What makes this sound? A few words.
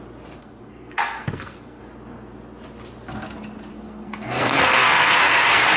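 blender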